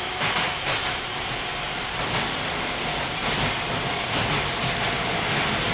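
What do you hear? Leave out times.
Osaka Municipal Subway 66 series car running, heard from inside: wheels clacking over rail joints over a steady rumble.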